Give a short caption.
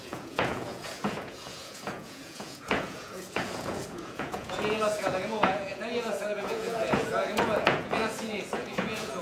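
Sharp slaps and thuds of boxing gloves striking, about ten scattered single hits.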